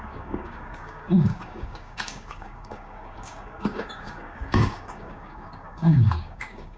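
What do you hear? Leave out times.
Close-up eating sounds from a person eating eba dipped in slimy ogbono soup by hand: scattered wet mouth clicks, smacks and chewing.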